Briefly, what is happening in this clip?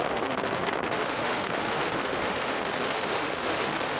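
Steady rush of wind and tyre noise from a car driving at highway speed.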